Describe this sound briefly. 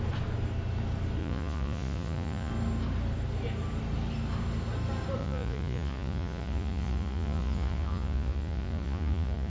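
A steady low mechanical rumble and hum.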